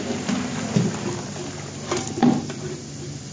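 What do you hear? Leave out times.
Metal pots, pans and a cooking utensil clanking and scraping on a gas stove as a pan is stirred: a long run of knocks and scrapes through the first two-thirds.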